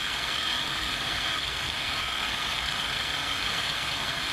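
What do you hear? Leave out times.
Open-cockpit sports racer's engine at racing speed, heard from an onboard camera.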